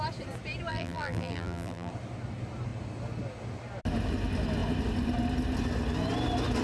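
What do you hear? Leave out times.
A person's voice over background noise.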